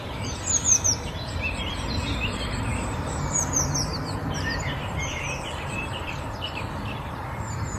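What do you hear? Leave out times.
Many songbirds singing and chirping in a morning chorus over a steady low rumble.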